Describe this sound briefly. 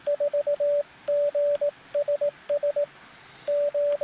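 Morse code beeps from a Recent RS-978 HF transceiver: one steady mid-pitched tone keyed on and off in dots and dashes, in three runs separated by pauses. The long last run spells 'W4GSS GA UR 5NN NC BK', a contact exchange giving the other station a 599 signal report and the North Carolina location.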